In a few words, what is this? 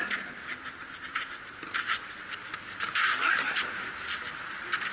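tennis ball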